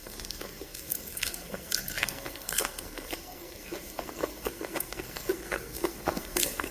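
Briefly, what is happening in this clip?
A person chewing and biting steamed snake meat, with wet chewing and many irregular crisp clicks and crunches.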